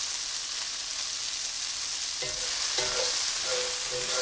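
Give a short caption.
Arugula and broccoli rabe frying in olive oil and garlic in a cast-iron skillet, a steady sizzle.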